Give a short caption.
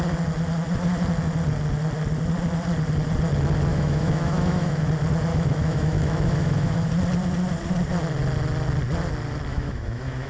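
E-flite 350QX quadcopter's four electric motors and propellers droning, heard close up from the craft itself.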